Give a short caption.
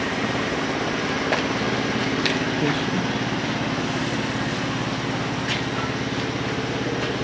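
Steady machine hum in the background, with a few sharp clicks or taps.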